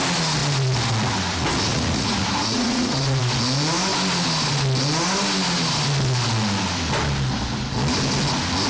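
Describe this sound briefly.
Racing hatchback's engine being revved while standing still, the revs climbing and dropping back several times in a row.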